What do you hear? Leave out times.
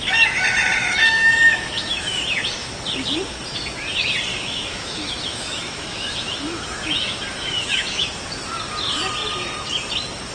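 Birds chirping and calling throughout.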